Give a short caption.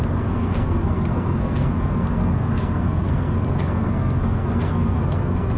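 Boat engine running at a steady pitch, with light irregular knocks over the drone.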